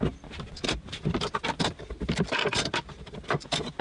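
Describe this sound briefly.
F-clamps being slid along their bars and screwed tight on a glued-up pine carcass: irregular clicks and knocks, spread through with short pauses.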